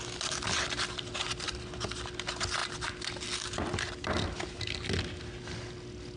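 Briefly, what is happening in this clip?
A Hot Wheels blister card, cardboard backing and clear plastic bubble, being torn open and crinkled by hand. It gives a run of irregular crackles.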